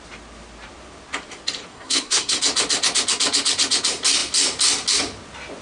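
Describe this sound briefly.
Hand work on a motorcycle clutch lever and master cylinder at the handlebar.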